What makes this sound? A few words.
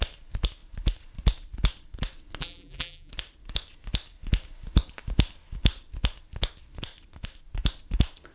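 finger snap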